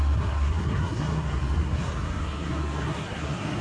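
Electric rotary polisher buffing the car's paintwork, heard from inside the cabin as a steady low motor drone.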